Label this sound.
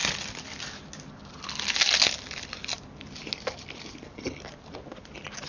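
food wrapper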